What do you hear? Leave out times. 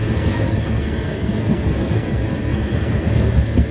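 Crude oil tank cars of a freight train rolling past, a steady rumble with the steel wheels clicking over rail joints.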